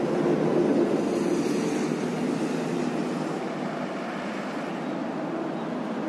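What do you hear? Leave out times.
A vehicle passing on the road.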